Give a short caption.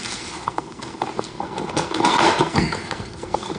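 Plastic shrink-wrap on a trading-card box being cut and torn off by hand, crinkling, with scattered small clicks.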